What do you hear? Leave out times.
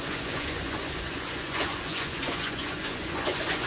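Steady spray of water from a handheld shower head, running over a dog's coat and splashing into the tub as the dog is washed.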